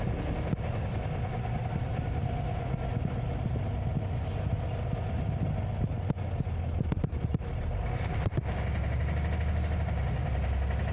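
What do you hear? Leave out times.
Scania OmniLink CL94UB city bus heard from inside the passenger cabin while driving: a steady low engine rumble with road noise, the engine note shifting as the bus speeds up and slows.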